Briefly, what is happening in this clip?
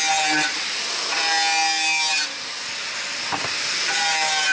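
Angle grinder with a sanding disc running against a fibreglass pipe, a high motor whine over a gritty abrading hiss, abrading the pipe's outer surface to clean it for a butt-and-strap joint.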